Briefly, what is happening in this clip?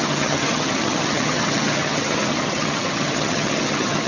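Mountain creek rushing over rocks in whitewater rapids: a loud, steady, unbroken rush of running water.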